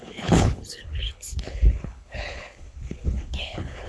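Soft whispering and breathing close to a handheld phone's microphone, with low handling rumble and a few light clicks as the phone is carried and moved.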